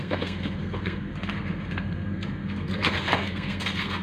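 Rustling and crinkling of a paper baking-powder sachet being emptied into a mixing bowl, loudest about three seconds in, over a steady low hum.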